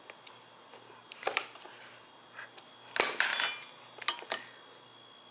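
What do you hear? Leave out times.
Metal tyre levers clinking and knocking against the rim of a 10-inch electric scooter hub-motor wheel as a tube tyre is forced onto it. Scattered sharp clicks.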